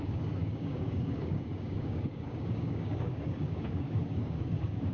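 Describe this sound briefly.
Shangde Machinery automatic potato peeling and washing machine running with a steady mechanical rumble.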